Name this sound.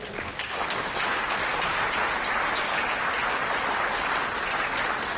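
audience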